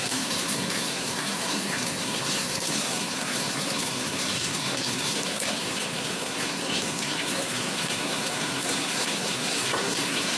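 Pork fat and onion frying in a pan under a layer of sliced raw potatoes: a steady sizzle with fine crackles.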